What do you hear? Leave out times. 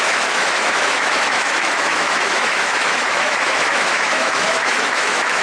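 A large congregation applauding steadily, dense clapping from many hands that keeps up without a break.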